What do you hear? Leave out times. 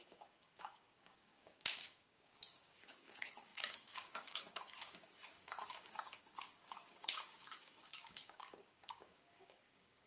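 Dogs mouthing and tussling over a plush toy: many soft, irregular clicks and scuffles, with three sharp clicks spread across the stretch.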